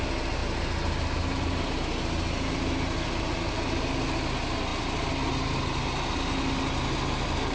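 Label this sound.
car engine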